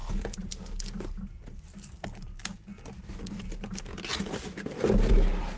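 Cardboard shipping case being opened by hand: flaps pulled back and boxes slid out, with scattered rustles, scrapes and taps of cardboard, louder and with a dull thud near the end.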